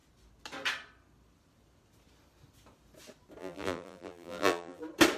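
A metal utensil scraping across a steel griddle top and clanking against a stainless steel bowl as ground beef and corn are scooped into it. One scrape comes about half a second in, then a run of scrapes and clanks starts near the middle, the loudest close to the end.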